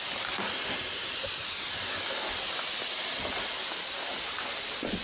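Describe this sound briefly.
Steady hiss of steam rising from a damp towel under a hot carpet seaming iron.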